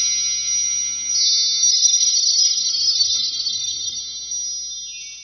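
An intro sting of high, bell-like chime tones: scattered tinkling notes over a sustained ringing chord that fades out near the end.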